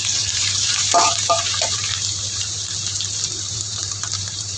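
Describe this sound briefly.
Chopped garlic, shallots and chillies sizzling in hot oil in a metal wok, sautéed until fragrant, while a metal spatula stirs them, clinking and scraping against the pan in short quick strokes.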